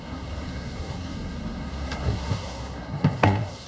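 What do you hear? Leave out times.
Knocks and bumps of plastic tubing and fittings being handled at a water purifier's pressure tank under a sink.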